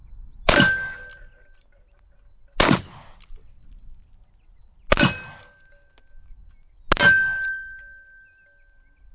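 Colt 1860 Army reproduction .44 cap-and-ball revolver firing four black-powder shots about two seconds apart. After the first, third and fourth shots a steel target rings with a clear tone, and the last ring lasts about two seconds.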